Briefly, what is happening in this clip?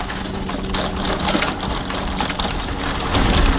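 Bicycle rolling along a dirt and gravel trail: a steady rumble of tyres on the ground with scattered small clicks and rattles, and a low steady hum that comes and goes.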